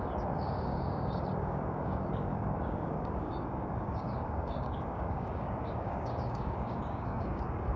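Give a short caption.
Birds chirping in scattered short high calls.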